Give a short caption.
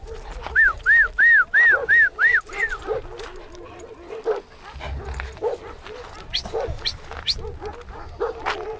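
Kangal sheepdogs whining in runs of quick, high-pitched yelps.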